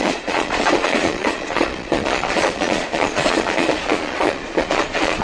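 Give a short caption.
Class S10 diesel multiple unit passing close alongside.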